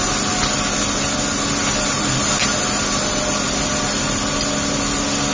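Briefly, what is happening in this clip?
Steady hiss of a gas stove burner running on a high flame.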